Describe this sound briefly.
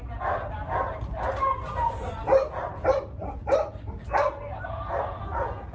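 A dog vocalizing over and over, a mix of drawn-out pitched whines and short sharp yips.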